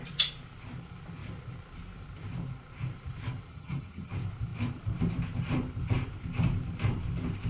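A shower head being removed from its shower arm: two sharp metal clicks as a wrench works the fitting, about half a second apart near the start, then low rubbing with faint clicks as the threaded connection is unscrewed by hand.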